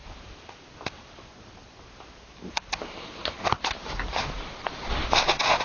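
Handling noise from a phone being moved and gripped: scattered clicks and knocks, and a stretch of rustling about four and a half seconds in.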